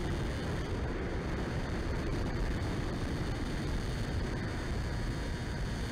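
Loud steady rush of wind and propeller noise from a Bixler 3 electric model plane's onboard camera microphone during low flight, with a faint steady high motor whine.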